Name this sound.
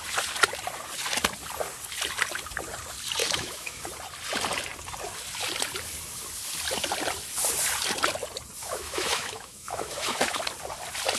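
footsteps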